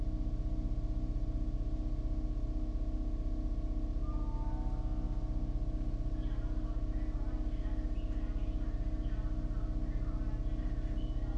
Train Waiting to leave Katowice Poland
21 February 2009, ~21:00